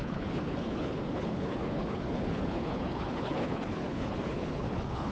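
Steady wind buffeting the microphone over the wash of surf breaking on an ocean beach.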